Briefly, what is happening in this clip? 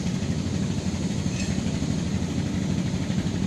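Steady low mechanical hum like an idling engine.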